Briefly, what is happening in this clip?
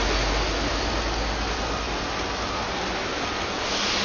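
Traffic noise at a roadside.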